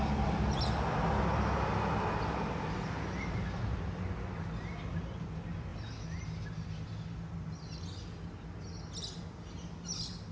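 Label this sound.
bird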